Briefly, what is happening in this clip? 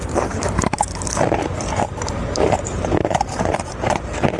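Hard ice being bitten and chewed: a person crunching chunks off a large block of ice, an irregular run of crisp, cracking crunches.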